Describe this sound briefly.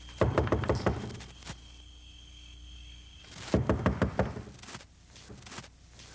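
Knocking on a closet door from inside.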